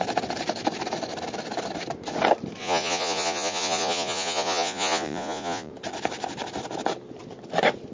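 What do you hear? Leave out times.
Hand sanding of a fiberglass fairing with rolled sandpaper: rasping strokes that come in stretches, with short pauses between them.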